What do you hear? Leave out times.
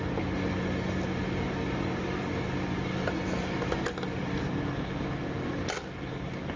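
Steady mechanical hum, even throughout.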